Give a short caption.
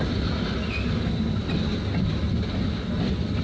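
Freight train of tank cars rolling past, a steady low rumble with a few faint wheel clicks over the rail joints.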